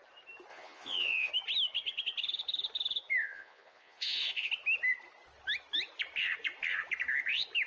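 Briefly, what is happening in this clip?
White-rumped shama singing loudly.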